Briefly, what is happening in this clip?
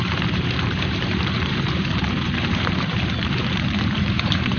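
Light rain falling steadily, a dense patter of small drops over a low, even rumble.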